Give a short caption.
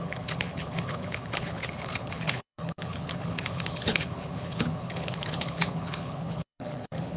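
Paper and plastic wrapping crinkling and rustling in quick clicks as a pack of round pastry dough sheets is opened and handled, over a steady low hum. The sound cuts out briefly a few times.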